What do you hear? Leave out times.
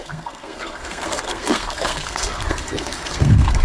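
Small waves lapping and splashing against shoreline rocks, with scattered irregular knocks and scuffs of handling on a body-worn camera.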